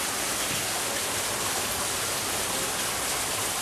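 Running water in an aquarium's freshwater stream exhibit, a steady, even rush with no breaks.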